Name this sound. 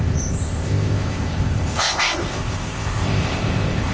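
truck horn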